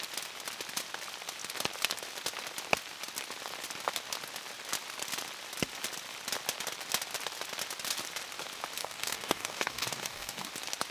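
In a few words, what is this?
rain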